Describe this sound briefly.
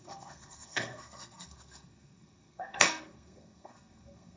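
Paintbrush scrubbing paint onto cloth in short strokes, heard as a faint scratching.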